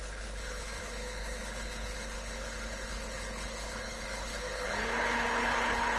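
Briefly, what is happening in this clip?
Cooling fan of a PDP-11/34A power supply running with a steady whirr under a speed controller.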